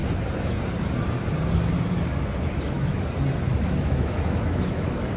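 Steady city street traffic noise: a low rumble of cars and a bus running in the lanes alongside.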